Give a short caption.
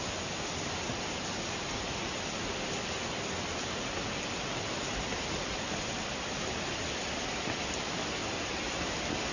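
Steady rushing of falling water from Wentworth Falls, slowly getting louder as the falls are approached, with a few small clicks.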